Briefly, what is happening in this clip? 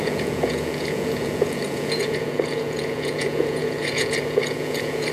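Steady hum of a live ceremony broadcast played through a television speaker.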